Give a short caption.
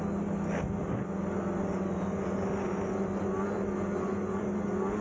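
Snowmobile engine running at a steady cruising speed, a loud, even drone that holds its pitch.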